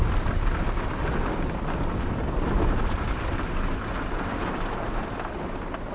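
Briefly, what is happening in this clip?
Car driving slowly across a grass field: a low rumble of engine and tyres mixed with wind on the microphone, growing gradually quieter as the car slows.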